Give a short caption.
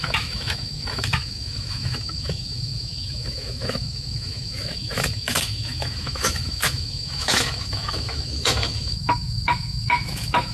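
Insects shrilling steadily in one high tone.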